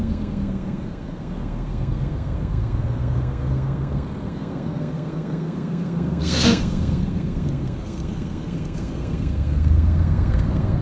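Small spinning reel being cranked to retrieve a vibration lure: a low, uneven whir over a steady outdoor rumble, with one short hiss about two-thirds of the way through.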